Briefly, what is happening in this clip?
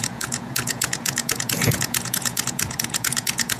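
Computer keyboard keys being pressed.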